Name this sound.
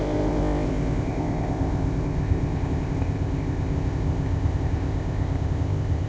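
motorcycle engine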